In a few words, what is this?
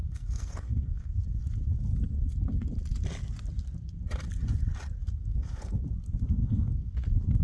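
hand tools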